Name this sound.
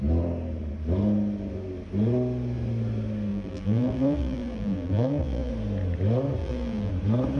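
car exhaust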